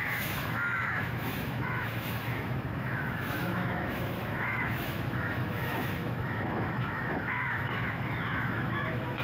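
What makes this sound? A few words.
crow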